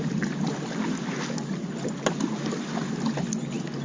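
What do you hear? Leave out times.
Shallow water lapping and splashing against beached jet ski hulls as a person wades alongside, a steady wash dotted with many small splashes and ticks; no engine running.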